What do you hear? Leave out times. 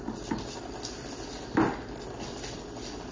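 Hands mixing and pressing raw ground beef in a glass bowl.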